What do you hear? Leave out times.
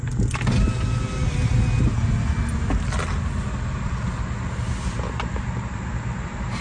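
Car interior noise while driving: a steady low rumble of engine and road, with a few light clicks.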